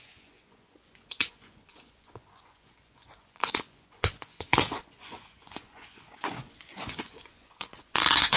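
Plastic-bagged comic books being handled and shuffled: scattered short crinkles and rustles of the plastic sleeves, with a louder, longer crackle near the end.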